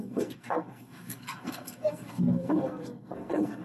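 A classroom of children standing their folders up: a scatter of knocks, rustles and rubbing of card and paper, with a brief voice partway through.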